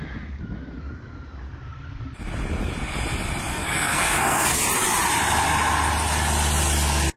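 Wind and road rush from an SUV driving at highway speed. After a sudden change, heavy wind buffets the microphone as SUVs speed past on the highway, growing louder until the sound cuts off abruptly near the end.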